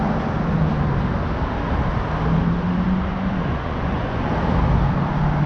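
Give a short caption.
Road traffic: cars passing on a multi-lane road, with engine and tyre noise over a steady low rumble.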